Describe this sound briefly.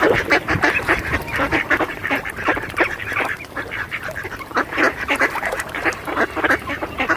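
A group of mallard ducks quacking and chattering rapidly, in spells that rise and fall with short lulls between them.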